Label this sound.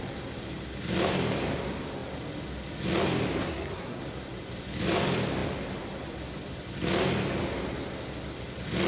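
motorcycle engine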